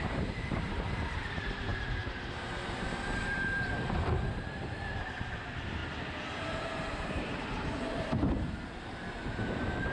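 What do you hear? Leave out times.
Go-kart motor heard from onboard, its whine rising and falling in pitch as the kart speeds down the straights and slows into the corners lap after lap.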